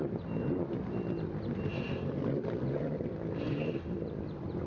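Personal watercraft (jet ski) engine running steadily at low throttle as the craft is driven slowly up to the ramp, its jet churning the shallow water.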